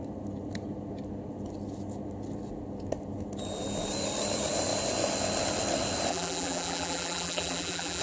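Small electric drill starting about three and a half seconds in and running with a steady high whine as it bores a small ventilation hole through the action camera's plastic casing, then cutting off abruptly near the end. Before it starts there is only a low steady hum and a few faint clicks.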